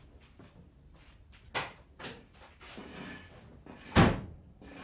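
A few irregular knocks, then one loud, deep thump about four seconds in.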